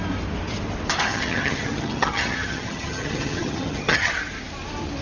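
A metal spatula scraping and shovelling chestnuts through hot quartz sand in a large iron wok as they are stir-roasted by hand. It makes a rasping sweep every second or two, with a sharp click a little after two seconds in, over a steady low hum.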